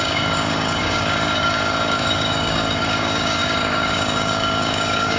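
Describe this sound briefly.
Komatsu PC228US LC excavator working as it digs, its diesel engine and hydraulics running steadily under load with a constant high whine over the machinery noise.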